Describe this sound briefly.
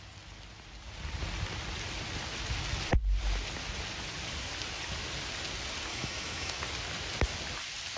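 Rain falling steadily.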